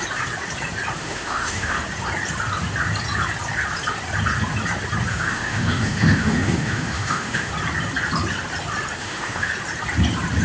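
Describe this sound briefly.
Steady rain falling.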